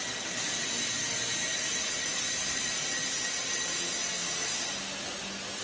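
Oxy-fuel heating torch flame hissing steadily on a steel beam, heating the metal to straighten welding distortion.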